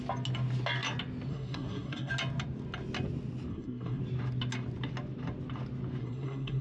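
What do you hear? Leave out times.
Scattered metal clinks and taps as a bolt, washers and nut are fitted by hand at the lower mount of a Bilstein shock absorber on a Ford F550 front axle. A steady low mechanical hum runs underneath.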